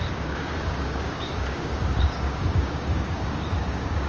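Outdoor ambience: a steady hiss and low rumble, with a small bird giving short high chirps about once a second.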